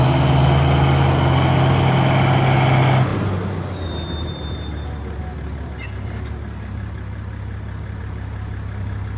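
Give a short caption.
Two tractor engines, a Case IH 1455 XL and an MB-trac 1000 with a truck-engine conversion, running at a moderate level.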